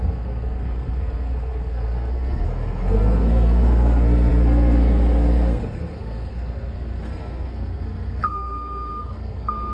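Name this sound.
telehandler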